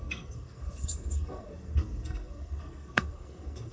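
Computer mouse clicking: a few faint ticks and one sharper click about three seconds in, over a steady low hum.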